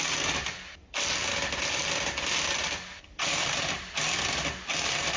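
Impact wrench run in five bursts, the first two long and the last three short, as it drives and tightens the wheel bolts while the wheel spacer is fitted.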